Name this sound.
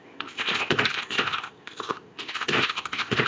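computer keyboard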